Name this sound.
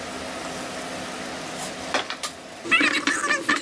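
stirring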